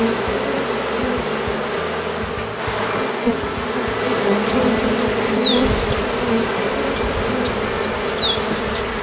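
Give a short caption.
Honeybees buzzing in a steady, even hum.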